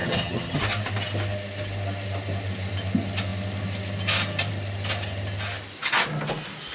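Motorised film-rewinding mechanism running with a steady hum and light rattle, cutting off about five and a half seconds in. After that, a few clicks and knocks of a film reel being handled on the projector.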